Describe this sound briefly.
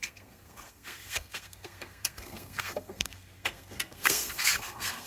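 Scattered light metal clicks and rubbing as a small hitch pin is worked into the hole in a lawn tractor's parking-brake rod, with the rustle of hands moving around the linkage close by.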